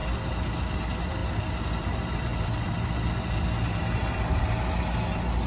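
2021 Cadillac XT5's 3.6-litre V6 idling steadily.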